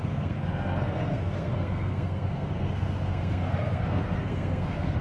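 Boeing 737 jet airliner on approach, its engines a steady low rumble.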